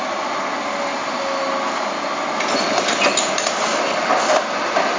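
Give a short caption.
Liebherr hydraulic crawler excavators working a pile of demolition rubble: engines and hydraulics running under a wavering whine, with repeated clanks and knocks of the steel bucket and tracks against broken brick and concrete.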